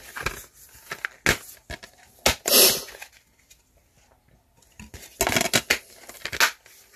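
Plastic DVD case being handled and opened: scattered sharp clicks and short rattles of the case and its disc trays, a few early on and then a quick cluster a little past halfway.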